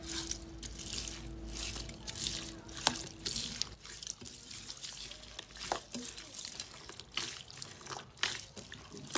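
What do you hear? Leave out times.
Hands kneading and squeezing clear green slime packed with small beads, giving irregular rapid clicks, pops and wet squishing.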